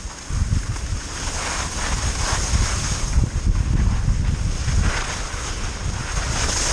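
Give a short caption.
Wind buffeting a GoPro's microphone during a ski run.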